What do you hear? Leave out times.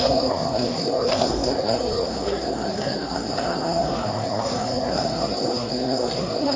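Insects trilling steadily, a high pulsing buzz with thinner, higher tones above it. A fainter, lower sound changes pitch in steps underneath, and a few soft ticks come through.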